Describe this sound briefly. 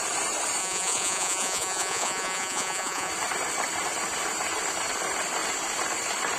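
Small electric drive motor and gearbox of a homemade radio-controlled tractor whining steadily as it drags a leveller blade through loose soil.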